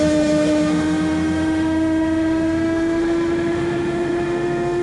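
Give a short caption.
Farm tractor engine running as the tractor drives along a chicken house, dragging a heavy wooden beam to level the poultry litter.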